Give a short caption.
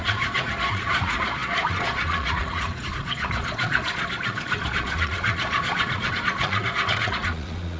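Coarse sea salt poured into a pan of water with a short hiss.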